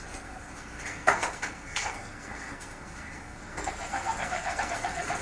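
Homing pigeons bathing in a shallow basin of water, with soft cooing: a sudden loud flap or splash about half a second in, then a rapid fluttering of wings in the water for about a second and a half.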